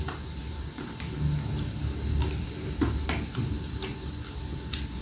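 Someone eating by hand from a plate of rice and side dishes: a scatter of small, irregular clicks and smacks, with one sharper click near the end.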